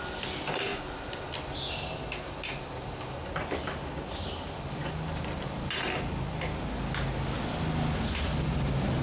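Sparse light clicks and clinks of small parts and tools being handled on a work table, the sharpest about five and a half seconds in. A low hum grows louder over the last few seconds.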